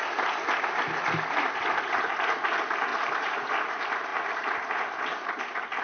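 Audience applauding: a room full of steady hand clapping that starts to die down near the end.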